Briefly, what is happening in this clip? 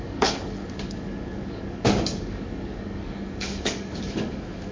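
A few sharp knocks and clacks of hard objects being handled.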